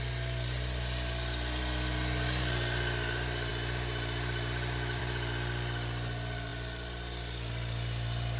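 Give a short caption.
Kawasaki Z900's 948 cc inline-four engine idling steadily.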